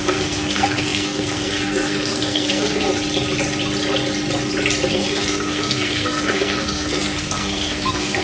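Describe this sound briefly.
Aquarium filter outflow pouring a steady stream into a turtle tank, a continuous splashing trickle, with a steady low hum underneath.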